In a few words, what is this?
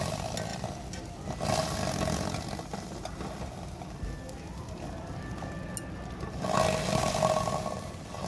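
frying tofu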